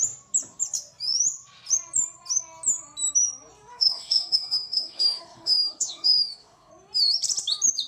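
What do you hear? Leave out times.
White-eye (pleci) giving rapid, high-pitched chirps and twitters in quick bursts, with a couple of short pauses. It is a female white-eye's call, used as a lure to get male white-eyes to answer and sing.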